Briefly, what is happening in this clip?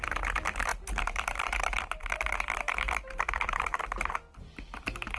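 Fast continuous typing on a Varmilo Minilo75 HE 75% keyboard with magnetic Hall-effect linear switches, an aluminium plate in a tray mount and PBT keycaps: a dense run of key clacks.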